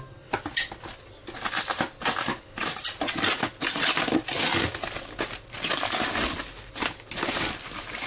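Plastic bags holding chicken pieces crinkling and rustling as they are handled, with irregular crackles.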